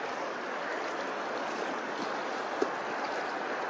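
Steady wash of open water and wind, with one brief, short, slightly louder sound just before three seconds in.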